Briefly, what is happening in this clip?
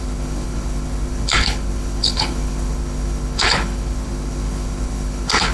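Clicking at a computer.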